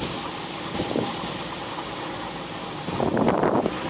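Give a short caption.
Off-road vehicle's engine running at low speed on a rough trail.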